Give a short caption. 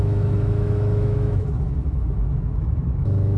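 Turbocharged 2.5-litre flat-four of a 2005 Subaru Forester XT, fitted with a VF39 turbo, pulling through the gears heard from the cabin: the engine note climbs under throttle and breaks off at each gear change, several times over. The GrimmSpeed bypass valve releases boost as the throttle closes for the shifts.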